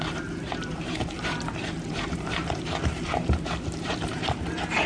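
Silicone spatula stirring thick cornbread batter in a plastic mixing bowl: irregular wet squelches and scrapes, over a steady low hum.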